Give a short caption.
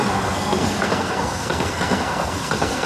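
A level-crossing warning bell rings in quick, evenly repeated dings over a steady high insect trill.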